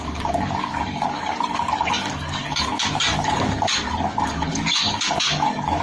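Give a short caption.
White-rumped shama calling.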